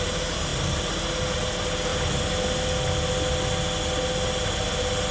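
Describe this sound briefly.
Tour boat's motor running steadily: a low rumble with a constant hum and a thin whine over it.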